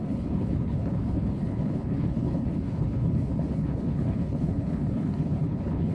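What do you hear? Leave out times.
Steady cabin noise of a jet airliner in flight, heard from a window seat: an even low rush of airflow and engines, with faint steady hums above it.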